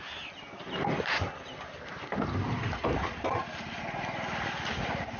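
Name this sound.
motorcycle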